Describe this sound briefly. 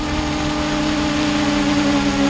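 Hubsan H501S quadcopter's brushless motors and propellers in flight, heard up close from the camera mounted under the drone: a steady buzzing whine whose pitch dips and rises a little a few times as the throttle changes.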